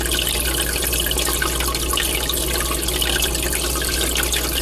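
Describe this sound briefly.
Steady trickling and bubbling of water circulating in a saltwater aquarium, with a low steady hum underneath.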